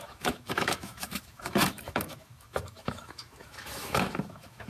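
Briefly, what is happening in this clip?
Plastic air filter box lid and panel air filter being handled and seated in a car's engine bay: a run of irregular plastic knocks, clicks and rattles.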